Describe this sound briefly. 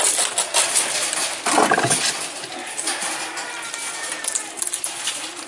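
Chickens clucking in rapid runs, with a few longer crowing calls.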